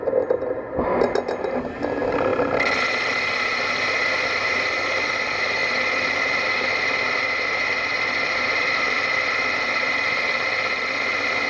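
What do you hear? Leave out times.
Prototrak CNC lathe turning a brass rod.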